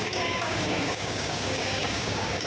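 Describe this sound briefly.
Chopped tomatoes frying in hot oil in a pan over a high gas flame, sizzling steadily while stirred with a long metal spoon.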